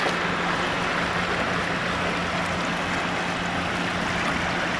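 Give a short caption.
Steady rush of flowing creek water, with a faint low hum beneath it.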